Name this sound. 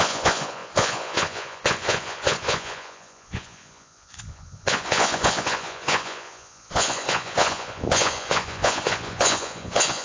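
pistol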